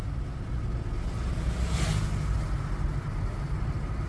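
Steady low rumble of road and engine noise heard from inside a moving car. A brief rushing whoosh comes about two seconds in as an oncoming vehicle passes.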